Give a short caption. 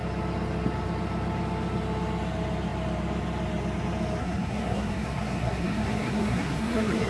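Narrowboat's inboard engine running steadily while cruising, heard through the hull.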